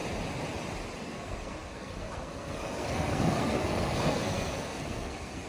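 Ocean surf breaking and washing up onto a sandy beach, swelling louder about halfway through as a wave breaks and runs up the shore.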